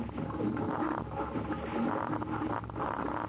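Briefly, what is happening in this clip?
Wind and rushing water on the microphone of a rowed surf boat at sea, with a steady low hum underneath.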